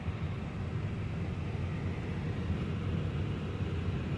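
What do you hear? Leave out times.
Steady air-conditioning and equipment noise inside a parked Airbus A320neo cockpit, an even rumble heavy in the low end.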